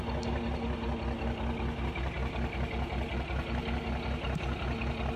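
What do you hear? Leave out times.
1969 White 4000 crane truck's engine idling steadily with an even low throb.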